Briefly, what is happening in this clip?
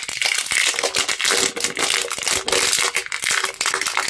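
Thin plastic bag crinkling and tearing in long crackly bursts as it is handled and peeled open from a lump of pink slime.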